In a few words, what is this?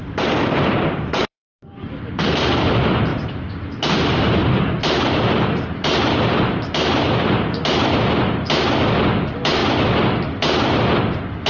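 pistol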